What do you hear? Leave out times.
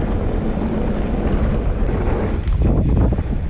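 Mountain bike riding down a dirt trail: wind buffeting the camera microphone over the rumble of the tyres, with frequent irregular knocks and rattles from the bike over bumps.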